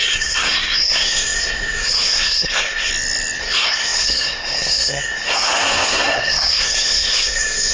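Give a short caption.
A night chorus of frogs at a waterhole.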